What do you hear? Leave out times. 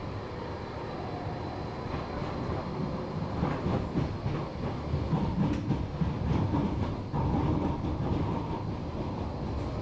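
Tram running along its track, heard from aboard: a steady rumble of wheels on rail.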